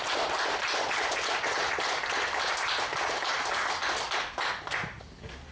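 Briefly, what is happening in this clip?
Sine-wave oscillator drone: several steady tones over a low tone that pulses on and off.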